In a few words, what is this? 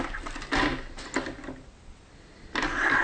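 plastic bag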